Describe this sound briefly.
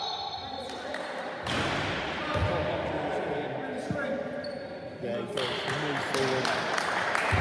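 A basketball dribbled and bouncing on a wooden sports hall floor during play, with players' voices calling out, all echoing in the large hall.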